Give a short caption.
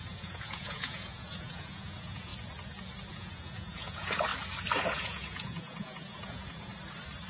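Shallow pool water sloshing and splashing as a macaque wades through it.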